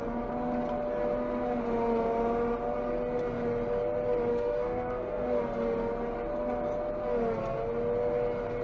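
Claas Jaguar 830 forage harvester heard from inside its cab while chopping: the engine and chopping gear run with a loud, steady high whine, which dips briefly in pitch about seven and a half seconds in.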